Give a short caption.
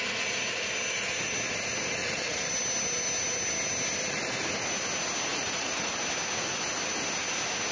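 Small gas turbine engine running.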